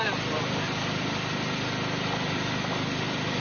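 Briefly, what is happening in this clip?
Auto-rickshaw engine running steadily at speed, with wind and tyre noise from the wet road.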